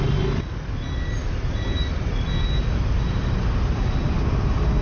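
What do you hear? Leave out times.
City street traffic around a pedalled cyclo: motorbike and car engines passing close by over a steady hum of road noise.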